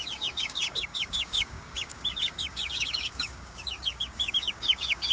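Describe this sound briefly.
Young chickens peeping.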